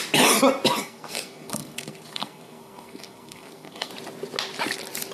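A hoarse man coughs twice at the start, then small clicks and swallowing sounds follow as he drinks water for his strained voice.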